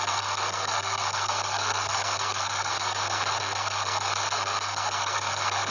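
P-SB7 spirit box sweeping down the FM band at 150 ms a step, giving a steady hiss of radio static. About five and a half seconds in, short choppy snatches of a pitched sound break through the static.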